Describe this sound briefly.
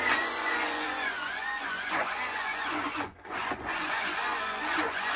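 Handheld electric power tool cutting through material.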